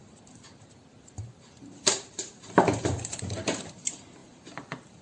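Handling noises as salt is added to flour in a plastic mixing bowl: a soft thump, a sharp click a little after two seconds in, then about a second of rustling and knocking.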